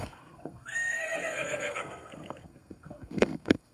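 A high, wavering, whinny-like vocal sound lasting a little under two seconds, followed near the end by two sharp slaps about a third of a second apart.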